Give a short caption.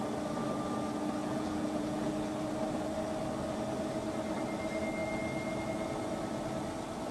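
LG VC2 front-loading washer-dryer running between the wash and the first rinse.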